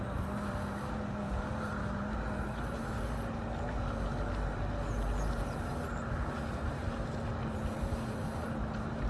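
Electric bike motor under power, a steady humming whine, over a low wind rumble on the microphone from riding along.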